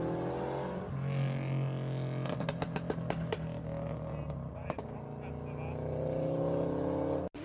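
Car engine running steadily, its pitch shifting as the sedan approaches and pulls up. A quick run of sharp clicks comes about a third of the way in and a single click about two-thirds in. The sound cuts off abruptly just before the end.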